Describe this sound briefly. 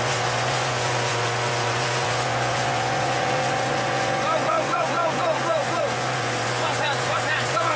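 Motorboat engine running steadily at close range, its speed shifting a few times as the boat keeps pace with a rowing shell.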